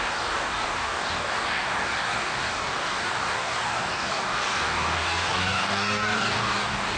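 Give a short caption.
Steady road traffic from nearby streets with short, high bird chirps scattered through.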